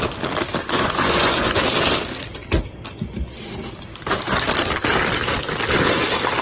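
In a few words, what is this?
plastic bag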